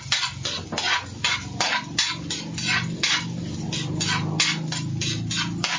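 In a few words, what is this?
spatula on wok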